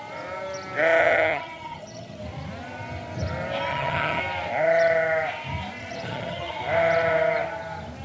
The post-shearing racket, Greystoke, Cumbria, UK - Sheep all baaing after being sheared
The sheep were all baaing like mad because they had just been shorn. The clipping was all happening in a barn where we couldn't see, but the freshly shorn sheep were all in a tizzy in the main yard, bleating and looking for their friends in the chaos. Shearing the sheep involves gathering them all up then shearing them one by one, then they have to go and find their buddies afterwards, which is made harder because everyone looks different after their haircut. So they are all going crazy in this recording and the noise of the sheep is setting the sparrows off. A noisy day on the farm. It was also a bit windy so I propped the EDIROL R-09 between some rocks in a dry stone wall. The recording has a bit of a strange acoustic because of this, but without the shelter, it would have been pretty difficult to record the amazing sounds.